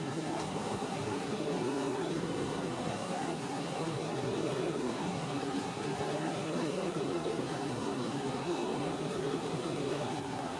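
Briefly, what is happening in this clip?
Airbus A320-232 cabin noise from a seat beside the wing: the IAE V2500 turbofans running steadily at climb power. The rush is even throughout.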